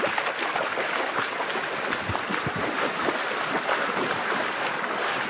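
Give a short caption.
Swollen, muddy floodwater river rushing.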